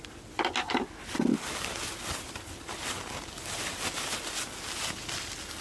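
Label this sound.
makeup brush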